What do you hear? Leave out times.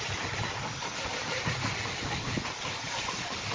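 Angle grinder with a hook-and-loop sanding disc running against the face of a wooden disc: a steady motor whine under the hiss of the abrasive on the wood.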